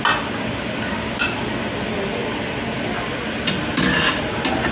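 A metal slotted spoon clinking against cookware as a boiled chicken is handled: two sharp clinks in the first second and a half, then a quick run of lighter knocks about four seconds in.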